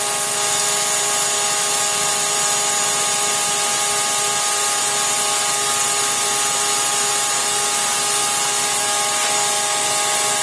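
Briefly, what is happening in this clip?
Simoniz 1800 PSI electric pressure washer running steadily, its motor and pump giving a constant hum with several steady whining tones, over the hiss of the water jet spraying onto concrete.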